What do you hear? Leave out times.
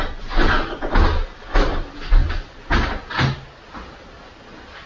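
Barefoot footsteps on a wooden floor.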